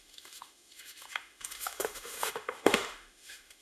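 Small accessories and their packaging being handled: irregular crinkling, crackling and light clicks, with one sharper click about three seconds in.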